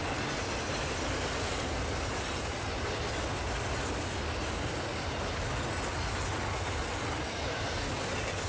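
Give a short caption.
Double-stack intermodal container train's well cars rolling past, a steady loud rumble and rattle of steel wheels on rail.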